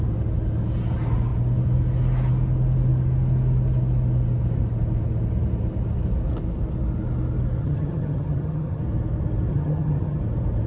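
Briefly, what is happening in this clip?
Steady road noise inside a moving car: low engine and tyre rumble with a hum that shifts in pitch a few times, and air rushing in through a window cracked open.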